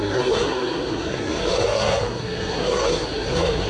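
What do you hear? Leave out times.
FPV quadcopter's four T-Motor F80 1900kv brushless motors spinning DAL Cyclone 7056 tri-blade props.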